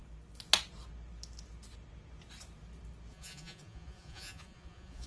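A spatula prying a glued battery cell off the aluminium case of a MacBook Pro A1502, its adhesive softened with isopropyl alcohol. One sharp click comes about a second in, followed by a few fainter clicks and scrapes as the cell lifts.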